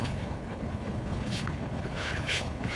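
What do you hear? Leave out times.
A stiff flat brush swishing across watercolour paper in short strokes, about half a dozen in all, over a low steady hum.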